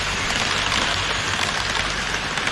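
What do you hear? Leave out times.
HO-scale model passenger cars rolling past on Kato Unitrack: a steady rattle of small metal wheels on the rails, full of rapid little clicks at the rail joints, with a low steady hum underneath.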